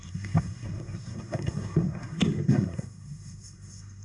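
A run of irregular knocks and clicks, close by in a small room, the loudest about two and a half seconds in, then quieter.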